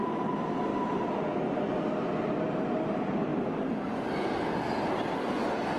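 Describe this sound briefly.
New York City Subway 7 train running, heard from inside the car: a steady rumble and rattle of wheels on track.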